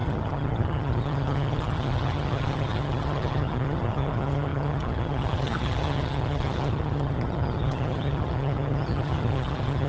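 Steady outdoor ambience: a constant low rumble with a soft hiss over it and a few faint ticks.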